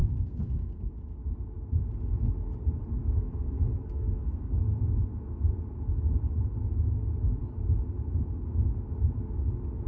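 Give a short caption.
Cabin noise of a Boeing 737 taxiing: a steady low rumble from the jet engines at taxi power and the wheels rolling over the taxiway, heard from inside the cabin by the window, with a faint steady hum over it.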